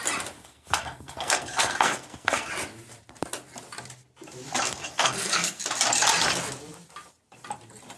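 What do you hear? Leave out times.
Hand-worked wooden floor loom clattering as it weaves: rapid wooden knocks and rattles as the beater is pulled against the cloth and the shuttle is passed.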